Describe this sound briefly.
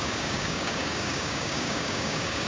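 A Ford 7.3L V8 diesel engine running steadily, with a faint steady whine over the engine noise.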